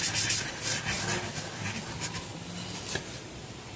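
Felt-tip marker rubbing on paper as a circle is coloured in, with quick faint scribbling strokes in the first half-second, then only faint scattered scratches.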